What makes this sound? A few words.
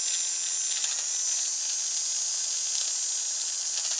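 toy train motor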